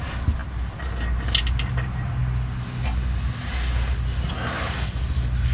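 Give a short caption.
Hand tools and metal parts clinking under a car during power steering rack work.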